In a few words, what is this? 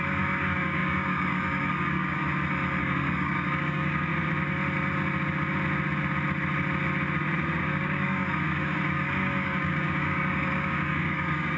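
quadcopter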